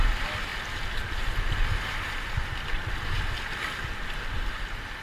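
Steady rush of river water with an uneven low rumble of wind buffeting the microphone.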